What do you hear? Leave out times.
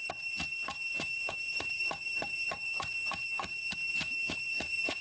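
Wooden pestle pounding chilies, salt and lemongrass in a wooden mortar.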